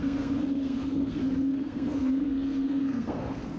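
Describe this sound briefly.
A 2005 Yamaha VX110 WaveRunner's four-stroke engine running hard at a steady pitch.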